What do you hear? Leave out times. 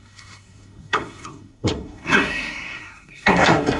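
Spanners working a brass compression nut on a plumbing fitting: a few metal clicks.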